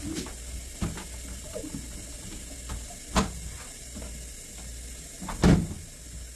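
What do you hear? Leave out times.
Kitchen handling noises: scattered clicks and light knocks of things being handled and set down.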